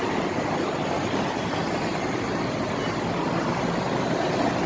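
Steady wash of road traffic noise, with no single event standing out.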